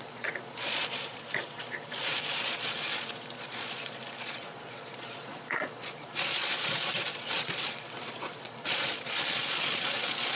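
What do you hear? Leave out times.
A lemon half being twisted and pressed on a plastic hand citrus juicer, with faint scraping and scratching and a few sharp clicks of the plastic.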